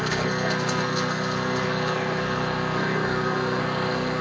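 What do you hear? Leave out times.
Echo Bear Cat SC2170 chipper shredder running steadily on its engine, with bursts of crackling and snapping as branches are fed in and shredded.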